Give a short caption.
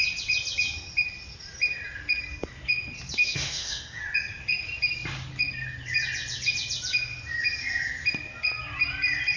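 Several birds calling and chirping over a low outdoor background hum.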